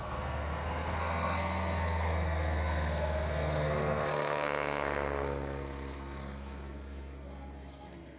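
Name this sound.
biplane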